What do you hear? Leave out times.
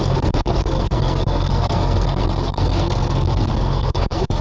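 Peterbilt 379 truck's diesel engine running steadily at low revs as the truck drives slowly, with no revving or gear-change surges.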